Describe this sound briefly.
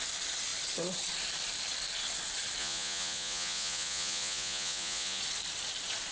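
Marinated chicken pieces sizzling steadily in a stainless steel frying pan over a gas flame as they are half-cooked, stirred with a spatula.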